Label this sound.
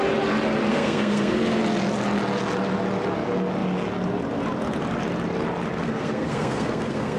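race car engine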